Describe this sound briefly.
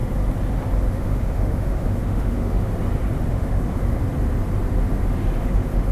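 Steady low background rumble with a faint steady hum, unchanged throughout.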